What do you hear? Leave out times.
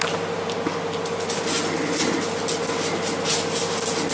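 Jack Russell terrier's claws clicking and skittering on a hard kitchen floor as it dashes about chasing a laser pointer dot, in quick irregular taps.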